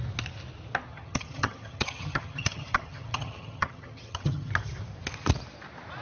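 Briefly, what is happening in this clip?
Table tennis rally.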